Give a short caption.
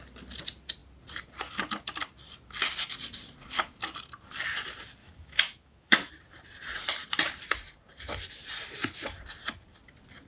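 Paper memo pads being handled in a wooden box: irregular dry rustles and riffles of paper sheets with small clicks.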